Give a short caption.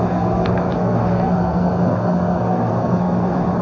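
A steady low hum and rumble, with a few faint clicks.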